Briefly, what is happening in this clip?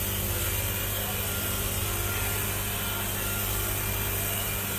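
Electric paint-spraying motor running with a steady hum under the even hiss of a compressed-air spray gun spraying a fine mist of paint.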